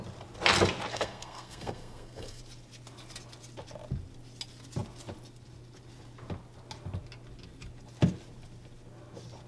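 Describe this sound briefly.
Hands working hoses and fittings around a personal watercraft engine in its hull: scattered clicks and knocks.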